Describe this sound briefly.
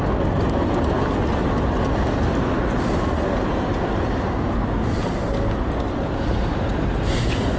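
City street traffic: car and bus engines running and passing in a steady hum.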